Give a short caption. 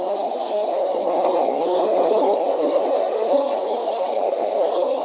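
Steady rushing noise picked up by the nest-cam microphone, with a faint steady hum underneath.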